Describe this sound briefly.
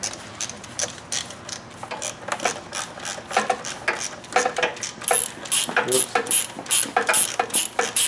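Small hand ratchet clicking in quick runs as it spins in the transmission oil-pan bolts.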